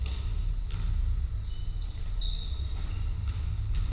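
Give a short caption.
Basketball bouncing on a wooden sports-hall floor during play, with short high squeaks of sneakers on the court, over a steady low rumble.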